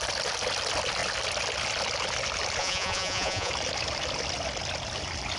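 Outdoor garden water fountain running: a steady splash and trickle of water falling into its basin, fading slightly toward the end.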